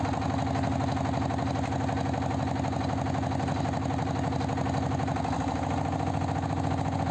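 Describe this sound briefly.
Kirloskar MegaT 15 power tiller's single-cylinder diesel engine running steadily.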